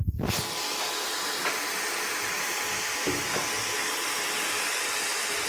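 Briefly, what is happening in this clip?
Onion-tomato masala sizzling in hot mustard oil in the pan.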